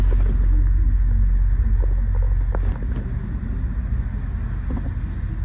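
Hotel room heater running with a steady low hum and rumble; the low rumble drops a little about two and a half seconds in, and there are a few faint clicks.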